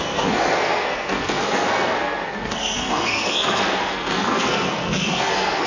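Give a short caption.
Squash rally: the ball smacking off rackets and the court walls in repeated sharp hits, with shoes squeaking briefly and often on the wooden court floor.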